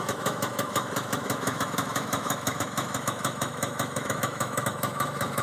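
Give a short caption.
The Hirth 246 cc two-stroke engine of a 1967 Boatel Ski-Bird 11 snowmobile idling with a rapid, even beat.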